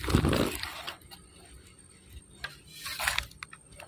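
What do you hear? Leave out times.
Handling noises as a small fish is landed and the line rebaited: a few brief loud swishes and rustles with scattered clicks.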